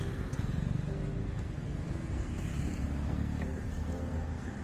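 Motorbike engine running close by, a steady low hum that grows a little stronger in the second half, over street noise.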